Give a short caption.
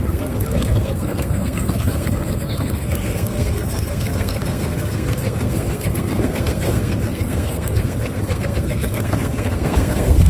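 Several guinea pigs munching fresh green grass close to the microphone: a steady, fine crunching and rustling of many small bites.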